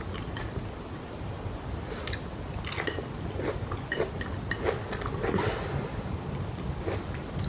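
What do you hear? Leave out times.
A person chewing a mouthful of noodles and zucchini, faint.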